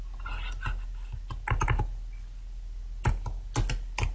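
Computer keyboard keystrokes: about eight separate, faint taps, mostly in the second half, as a misspelled word is edited.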